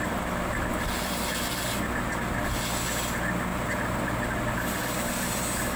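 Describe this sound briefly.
Steady low mechanical hum with a layer of hiss.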